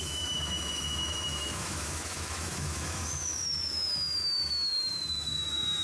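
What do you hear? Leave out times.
Castillo firework wheel burning, hissing steadily with a low rumble.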